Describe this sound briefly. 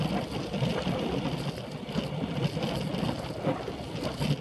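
Steady wind buffeting and road rumble picked up by a Shimano CM-1000 action camera mounted on a road bike rolling along a paved path, with a few sharp knocks along the way.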